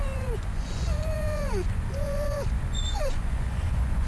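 Yellow Labrador retriever whining in four drawn-out cries, each held and then sliding down in pitch, the last one short. This is the crying he does when uncomfortable or somewhere new after his surgery, which makes it hard to tell whether he is in pain. A steady low rumble runs underneath.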